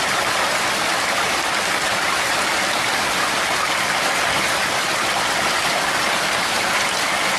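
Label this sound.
rain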